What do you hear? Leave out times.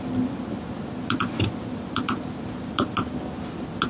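Computer mouse clicking: a single click.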